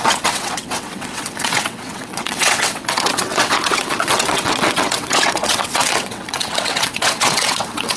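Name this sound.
plastic packaging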